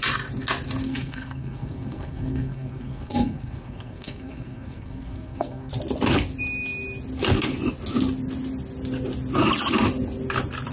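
Plastic and metal clicks, knocks and a scraping rustle as an aftermarket Becker car radio and its trim are worked loose and pulled out of the dashboard. A sharp knock comes about three seconds in, and a longer scrape near the end.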